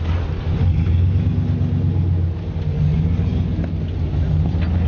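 Jeep YJ's engine running under load as it crawls up a steep rock ledge: a steady low engine note that dips and rises slightly in pitch.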